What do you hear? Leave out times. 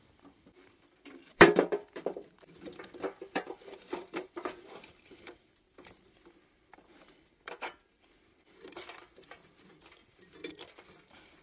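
Irregular clatter and knocks of dishes and kitchen utensils being handled while cooking.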